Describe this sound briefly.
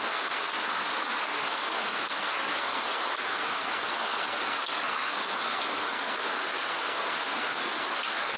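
Heavy rain pouring steadily onto a flooded yard, drops splashing into standing water.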